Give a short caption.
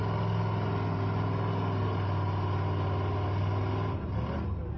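1983 Ford pickup's engine running at steady high load as the truck bogs down in deep mud, wheels spinning.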